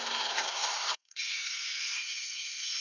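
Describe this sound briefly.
Metal lathe drilling into a spinning metal workpiece: a loud, steady cutting noise with the machine's hum.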